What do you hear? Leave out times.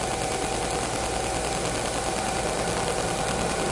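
Steady mechanical whirring and hum of an 8 mm film projector running.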